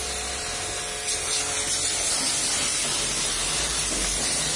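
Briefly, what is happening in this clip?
High-pressure washer jet spraying water onto a car's bodywork: a steady hiss with a faint steady hum underneath.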